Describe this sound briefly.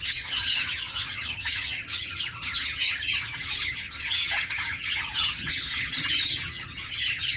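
A flock of budgerigars chattering and warbling together: a dense, unbroken stream of quick, high chirps from several birds at once.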